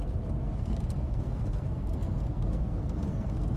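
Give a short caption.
Car interior noise while driving on a highway: a steady low engine hum with tyre and road rumble.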